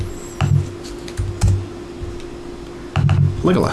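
Several separate computer keyboard key presses, each a short click, some with a soft low thump, as a command is re-run in a terminal. A faint steady hum sits underneath.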